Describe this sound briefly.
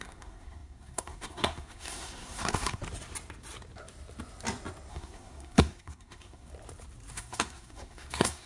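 Scissors cutting and tearing the packing tape on a cardboard shipping box: irregular sharp snips and rips scattered throughout.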